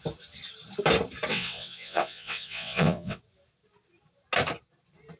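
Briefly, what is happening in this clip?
Scattered knocks and clatters of kitchen things being handled on a table, about seven in all.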